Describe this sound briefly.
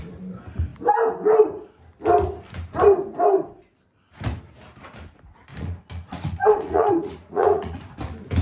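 Great Pyrenees barking in short bunches during play.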